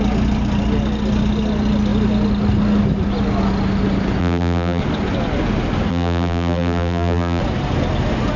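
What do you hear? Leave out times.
Engines of vintage military vehicles running as they drive slowly past one after another, a steady engine hum whose pitch changes as each new vehicle comes by.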